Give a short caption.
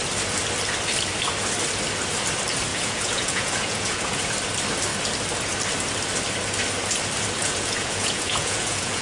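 Steady heavy rain, a dense hiss with many individual drops ticking close by; no thunder.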